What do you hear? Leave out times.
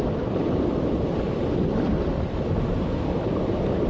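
Turbulent river water churning and rushing through the rapids below a low-head dam, a steady full rush of whitewater.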